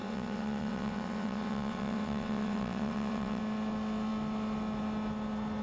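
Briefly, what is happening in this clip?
Small touring race car's engine heard from inside the cockpit, running hard at high revs.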